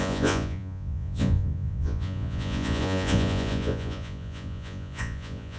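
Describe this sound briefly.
Domestic electric sewing machine running, stitching a seam through folded cotton fabric.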